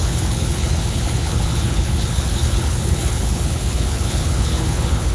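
Loud, steady rushing noise of a pressure washer spraying, with a rumble in the lows and no siren sounding.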